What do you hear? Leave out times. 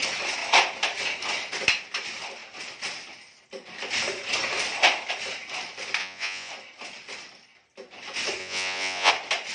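Wooden handloom clattering: rapid clicks and knocks from the loom's frame and shuttle.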